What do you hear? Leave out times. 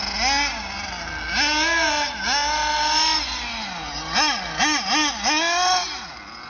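Two-stroke nitro glow engine of a 1:8-scale Carson Specter RC car, revving up and down over and over as it is driven, with quick throttle lifts between the bursts.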